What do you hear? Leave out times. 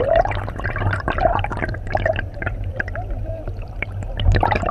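Shallow river current gurgling and bubbling around a submerged camera, heard from underwater, with many sharp clicks and ticks.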